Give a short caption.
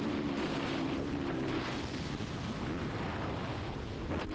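Dirt bike engine running at speed.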